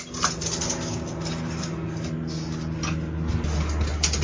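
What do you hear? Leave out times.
Workshop handling noise.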